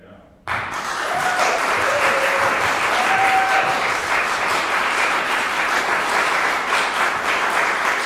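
A second of near silence after the final note, then audience applause breaks out about half a second in and carries on steadily.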